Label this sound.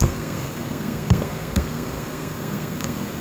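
touchscreen taps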